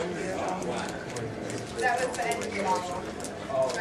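Background chatter of several people in a busy pool room, with scattered sharp clicks of pool balls striking.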